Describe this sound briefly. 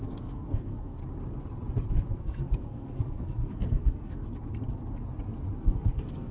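Car cabin noise while driving over a rough, potholed, wet road: a steady low engine and tyre rumble with repeated knocks and thuds as the car hits bumps, and light ticking of rain on the windscreen.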